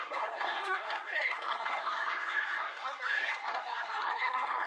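A group of adults laughing and shouting excitedly over each other, with a couple of high rising shrieks about one and a half seconds in and again past the middle.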